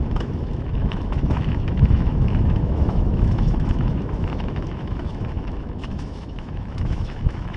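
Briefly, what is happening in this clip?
Wind buffeting the microphone of a helmet-mounted camera on a fast mountain-bike descent of a dirt trail, a loud, deep rumble throughout, with scattered short clicks and rattles from the bike.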